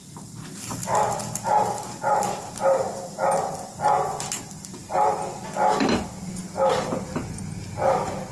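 An animal calling over and over in short pitched calls, about two a second, starting about half a second in, over a low steady hum. A single sharp knock about five and a half seconds in.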